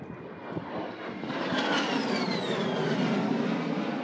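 Jet aircraft flying past overhead. Its engine noise swells about one and a half seconds in, with a high whine falling in pitch as it goes by.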